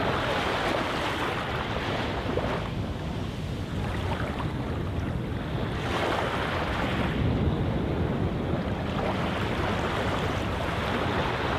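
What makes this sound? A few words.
aquarium bubbles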